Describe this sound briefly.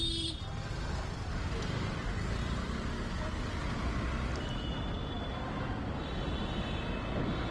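Single-cylinder Honda Shine 125cc motorcycle running through city traffic, its engine and road noise a steady low rumble.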